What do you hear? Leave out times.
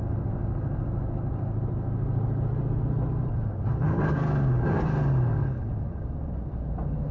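A 1967 Camaro's engine rumbling at low road speed, heard from the car itself.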